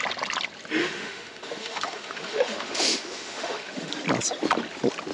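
Kayak paddle strokes splashing in the water, with irregular short splashes and knocks.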